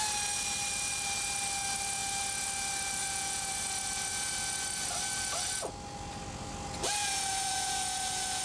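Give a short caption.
Hand-held power tool with a socket running nuts down onto the engine column's hold-down studs: a steady high whine with hiss.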